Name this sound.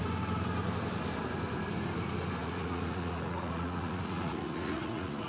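car engine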